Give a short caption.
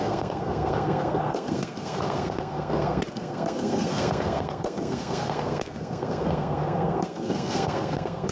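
Vulcan Fireworks High Jinx firework battery (cake) firing a continuous sequence of shots.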